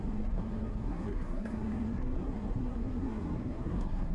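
Steady engine and road rumble heard from inside a vehicle's cabin.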